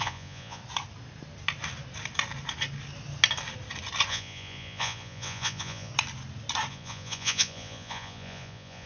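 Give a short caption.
Steel spoon tapping and scraping against a metal muffin tray as crushed Oreo crumbs are pressed into the cups, in faint, irregular clicks.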